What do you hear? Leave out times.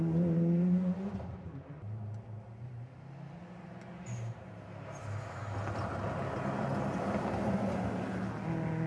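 Rally cars at speed on a special stage: engines revving high and dropping back with each gear change and lift.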